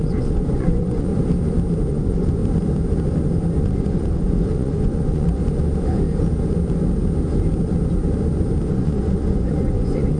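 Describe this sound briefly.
Steady road and engine noise inside a moving van's cabin: an even, low rumble of tyres and engine with no change through the stretch.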